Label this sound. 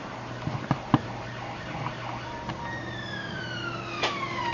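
siren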